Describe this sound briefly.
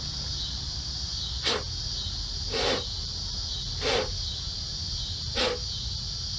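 Steady high-pitched drone of an insect chorus in summer woods.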